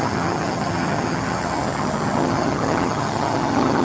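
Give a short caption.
A distant engine drone.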